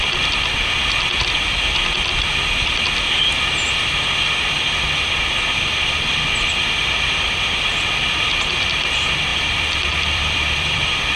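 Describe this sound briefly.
Wind in the yellow leaves of a birch tree.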